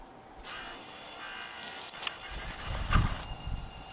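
Wiper motors of a homemade solar tracker starting about half a second in and running with a steady whine, driving the lead screws that swing the lens frame toward the sun. There is a clunk about three seconds in.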